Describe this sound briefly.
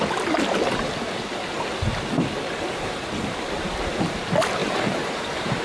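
Water of a shallow stream running around a canoe as it is paddled downstream.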